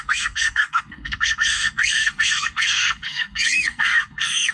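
A man imitating a rat's squeaking with his lips and breath: a rapid run of short, high, thin squeaks, about five a second.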